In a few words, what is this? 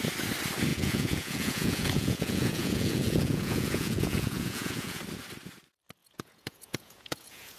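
wind noise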